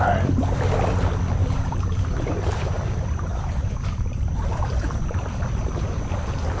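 Water sloshing and swishing around a wader's legs as he wades through a shallow mangrove creek, in small irregular splashes. A faint steady high tone runs throughout, and a low hum fades out about two seconds in.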